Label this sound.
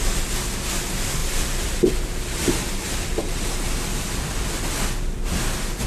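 plastic rustling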